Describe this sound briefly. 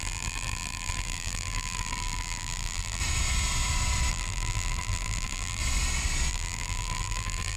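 MJX F45 RC helicopter's electric motor and rotor in flight: a steady whine that swells and sinks in pitch several times as the throttle and distance change.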